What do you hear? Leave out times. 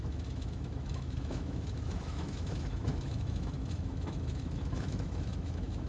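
Inside the cabin of a VW Voyage coasting downhill in neutral through heavy rain: a steady low rumble of tyres and an idling engine under the hiss and patter of rain on the windscreen and body.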